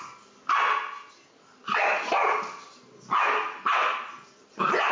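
Staffordshire bull terrier puppy barking repeatedly: a string of sharp barks roughly a second apart.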